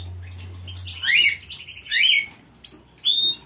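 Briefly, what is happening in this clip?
Caged domestic canaries chirping: short, high, separate chirps and call notes, many dropping in pitch, repeated with brief gaps throughout.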